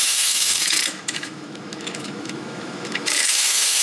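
Cordless 12V electric ratchet running as it backs off the cylinder-head nuts of a Yamaha Zuma two-stroke scooter engine. It whirrs for about a second, stops for about two seconds with a few faint clicks, then runs again near the end.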